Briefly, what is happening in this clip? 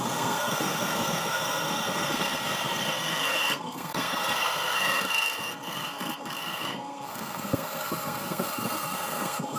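Wood lathe running while a turning chisel cuts into a large spinning wooden blank: a steady motor whine under the scraping noise of the cut, with a few very brief dips.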